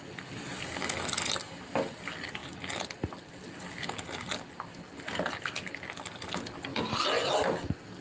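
Kahwa (water with saffron and green cardamom) boiling in an aluminium pot, with a steel ladle stirring and scooping it in the second half, sloshing the liquid and clinking against the side of the pot.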